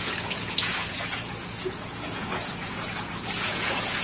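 Water poured from a metal pitcher over a wet dog, splashing and trickling down into a plastic kiddie pool of water. A single sharp tap sounds a little under a second in.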